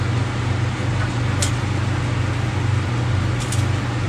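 Steady low mechanical hum, with three faint short clicks spread through it.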